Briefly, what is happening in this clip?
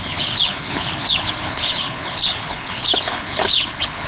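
Birds chirping.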